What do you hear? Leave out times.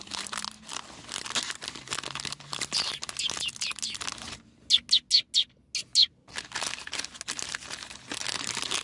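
Plastic film lid of a snack tray being peeled back, crinkling and tearing.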